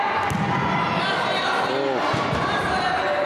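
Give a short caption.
Futsal ball kicked and bouncing on the wooden floor of a sports hall.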